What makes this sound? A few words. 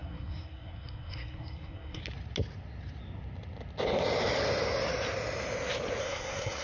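firecracker fuse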